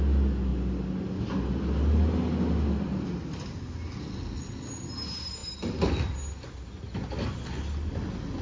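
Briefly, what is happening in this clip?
Autocar ACX Heil front-loader garbage truck with a Curotto-Can arm working carts. The diesel engine revs up and falls back in several swells, the rise in engine speed that drives the hydraulics for the arm. A few short sharp hisses and knocks stand out.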